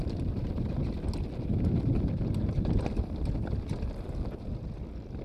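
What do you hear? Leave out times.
Wind buffeting the microphone over the rumble and rattle of a downhill mountain bike rolling fast over loose slate and gravel, with scattered sharp clicks and ticks from stones and the bike's frame and chain.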